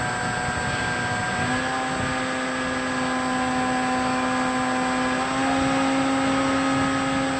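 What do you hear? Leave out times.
Electric motor and propeller of a Bix3 foam trainer plane whining in slow flight, heard from its onboard camera with wind rushing over the microphone. The whine holds a steady pitch and steps up several times as the motor speed changes.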